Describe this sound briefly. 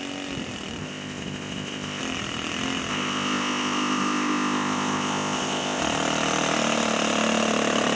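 Quarter-scale model airplane's M.B.M. 32 cc four-stroke gasoline engine running at taxi throttle, its note stepping up and down with short throttle blips. It grows steadily louder as the model taxis up close.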